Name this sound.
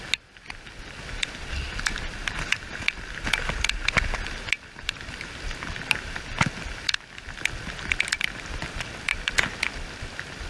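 rain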